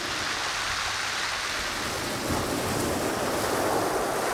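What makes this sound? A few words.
ocean waves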